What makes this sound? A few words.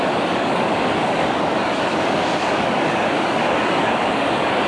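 ocean surf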